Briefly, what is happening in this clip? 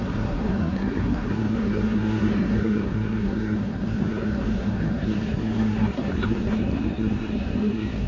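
Outboard motor of a towing motorboat running steadily at speed with an even drone, over the rush of wind and churning wake water.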